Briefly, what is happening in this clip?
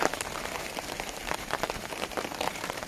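Heavy rain falling, with many individual drops ticking sharply close by at uneven intervals.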